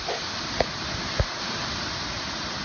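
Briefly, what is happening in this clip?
Hurricane wind and driving rain blowing steadily.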